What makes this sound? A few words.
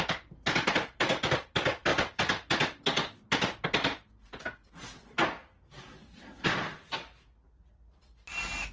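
hammer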